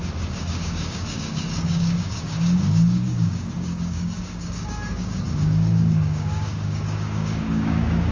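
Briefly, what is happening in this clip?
A hammer tapping new oil seals into a scooter's gearbox.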